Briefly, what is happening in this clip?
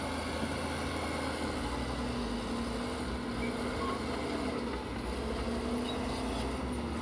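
Heavy diesel earthmoving machine working: its engine runs loud and continuous, the engine note stepping up and down several times as the revs change.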